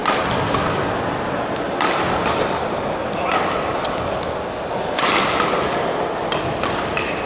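Badminton rackets hitting a shuttlecock back and forth in a doubles rally: four sharp hits roughly one and a half seconds apart, with lighter taps between them, against a steady hum of voices in a large hall.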